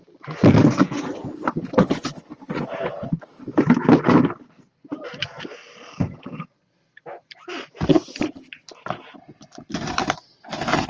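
Cardboard boxes being handled and slid about on a table: irregular bursts of scraping, rustling and light knocks, each about half a second to a second long.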